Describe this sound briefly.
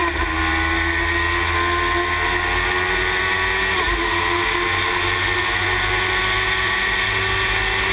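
Sylva Phoenix racing car's engine heard from onboard at race speed, revs climbing steadily through the gears.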